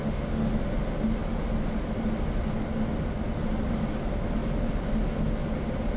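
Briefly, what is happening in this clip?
Steady drone of engine and tyre noise inside a moving Hong Kong–Zhuhai–Macau Bridge shuttle bus, with a constant low hum under it.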